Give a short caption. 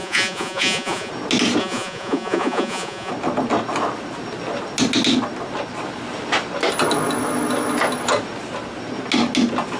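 A threaded wooden box body screwed by hand into a threaded pine jam chuck on a stopped lathe: scattered knocks and clicks with wood rubbing on wood.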